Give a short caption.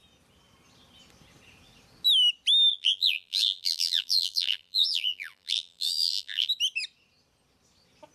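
Oriental magpie-robin singing: loud bursts of rapid, whistled phrases that slide up and down, five bursts with pauses between.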